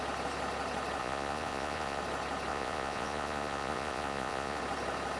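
Cummins 6.7 L inline-six turbo diesel of a 2010 Ram 2500 idling steadily, heard from inside the cab.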